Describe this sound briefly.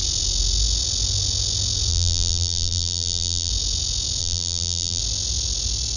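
Black cicadas (Cryptotympana atrata) singing.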